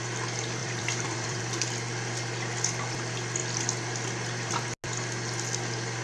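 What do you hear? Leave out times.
Bathroom sink tap running while water is splashed on the face, with many small splashes over the steady rush of the tap and a steady low hum underneath.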